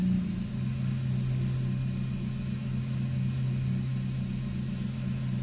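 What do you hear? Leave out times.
Wood lathe motor running steadily with a low hum, the workpiece spinning at speed.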